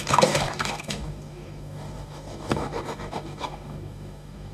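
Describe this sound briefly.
Hands handling and rubbing vegetables over a plastic bowl during food prep.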